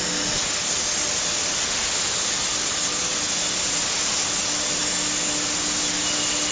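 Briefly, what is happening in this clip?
Multicam MG205 CNC router running with a steady mechanical whine made of several steady tones.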